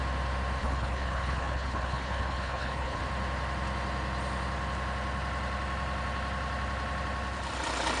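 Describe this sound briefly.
Scania LS 111 truck's 11-litre turbocharged straight-six diesel idling steadily.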